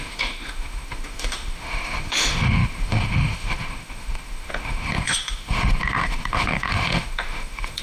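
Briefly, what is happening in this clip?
Scattered metal clinks and knocks of tooling being set on a metal lathe's quick-change tool post.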